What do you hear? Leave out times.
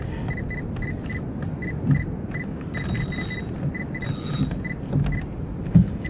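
Wind rumbling on the microphone over water around a kayak, with runs of faint quick clicks from a spinning reel being cranked.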